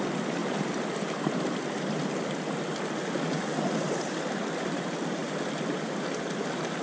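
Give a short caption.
South Platte River current rushing over boulders and riffles, a steady, even rush.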